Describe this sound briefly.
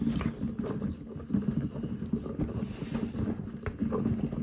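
Small motor of a handmade cardboard toy washing machine running, turning its plastic-cup drum with a wet towel inside. It makes a steady hum with a fast clicking rattle over it.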